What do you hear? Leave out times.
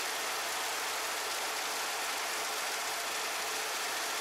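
Kubota ARN460 rice combine harvesting, its diesel engine and threshing machinery running steadily under load as a loud continuous drone with a faint steady whine.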